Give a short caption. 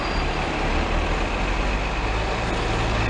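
Hong Kong double-decker electric tram running along its street rails, heard from on board: a steady rumble of wheels and running gear.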